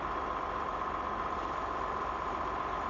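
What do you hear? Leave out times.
Engine of a multi-wheeled hydraulic heavy-haul trailer running steadily.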